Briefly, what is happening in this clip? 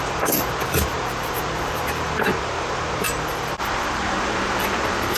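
A few short, sharp knocks and clicks.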